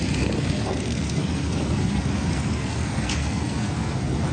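Steady low rumble of road and engine noise from a car on the move, heard from inside the vehicle, with a brief faint higher squeak a little over three seconds in.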